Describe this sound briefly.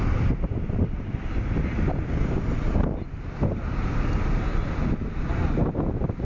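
Road and wind noise heard from inside a moving vehicle on a city road: a loud, steady rumble with passing traffic, dipping briefly a few times.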